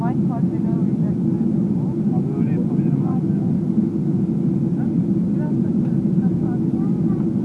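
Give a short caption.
Steady drone of a Boeing jet airliner's engines at taxi idle, heard from inside the passenger cabin, with a constant low hum and no rises or drops in level. Faint, indistinct passenger chatter sits over it.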